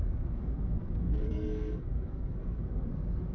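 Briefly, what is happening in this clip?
Steady road and engine noise of a car driving at highway speed, heard from inside the cabin with a heavy low rumble.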